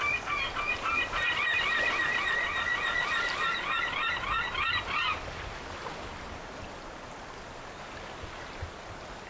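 A bird calling in a fast run of repeated pitched calls for about five seconds, then stopping abruptly, leaving only a faint steady background.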